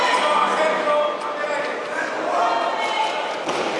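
Spectators in a large hall shouting and calling encouragement at a weightlifter, with a thump near the end as his feet land in the split jerk under the loaded barbell.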